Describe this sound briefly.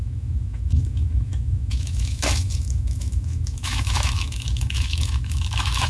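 Plastic bubble wrap crinkling and crackling as it is pulled open and unwrapped from a small box, with a few louder sharp cracks.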